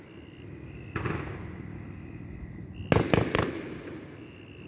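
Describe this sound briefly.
Neighbourhood fireworks going off intermittently.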